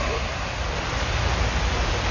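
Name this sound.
fountain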